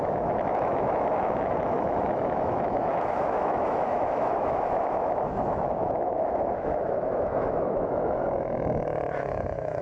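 Wind rushing over a helmet-mounted camera, with a small engine running at speed underneath. Near the end the rush eases and the engine note falls as the vehicle slows.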